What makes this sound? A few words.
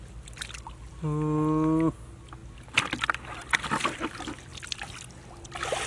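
footsteps in water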